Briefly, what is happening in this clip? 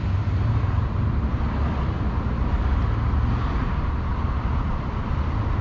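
Wind rushing over the microphone and road noise as an electric motorcycle pulls away and gathers speed, with passing traffic. There is no engine note; the rush grows fuller as the speed rises.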